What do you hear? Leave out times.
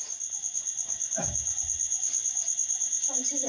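Crickets chirping in a fast, steady pulse, with faint voices now and then underneath.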